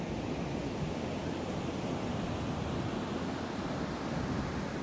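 Ocean surf breaking and washing up the shore, a steady rushing noise.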